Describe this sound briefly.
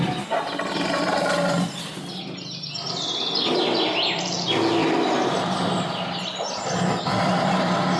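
Birds chirping and calling over a steady outdoor ambience, many short falling chirps repeating through it.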